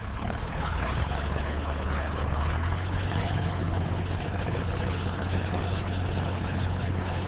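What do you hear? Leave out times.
Ford 4610 tractor's diesel engine running hard in deep mud.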